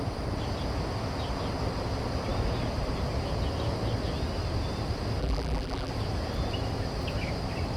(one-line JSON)
{"title": "Taomi Ln., Puli Township, Taiwan - Birds singing", "date": "2015-09-04 06:31:00", "description": "Early morning, Bird calls\nZoom H2n MS+XY", "latitude": "23.94", "longitude": "120.94", "altitude": "455", "timezone": "Asia/Taipei"}